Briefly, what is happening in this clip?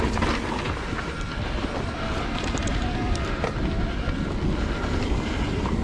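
Orbea Rise electric mountain bike riding fast down a dirt singletrack: tyres rolling over dirt, chain and frame rattling with many small knocks from the rough trail, and wind rushing over the microphone.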